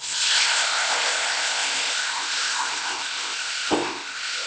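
Hot oil-fried masala in a kadhai sizzling with a steady hiss as bottle gourd water is poured in, starting suddenly just after the start. A single knock about four seconds in, from the wooden spatula stirring.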